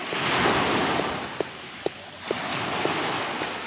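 A hand-held rock knocking against a crusted coin concretion on a flat stone, several sharp knocks as the lump is broken open, over a steady wash of surf and wind noise.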